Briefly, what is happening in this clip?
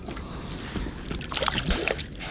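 Water lapping and sloshing against the side of a small boat.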